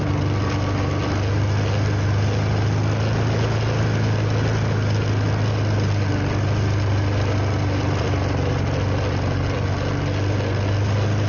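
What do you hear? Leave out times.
A vehicle engine running steadily at idle.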